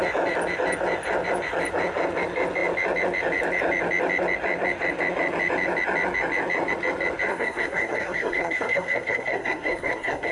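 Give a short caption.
Model steam locomotive running with a quick, even chuffing rhythm that slowly fades as the train draws away.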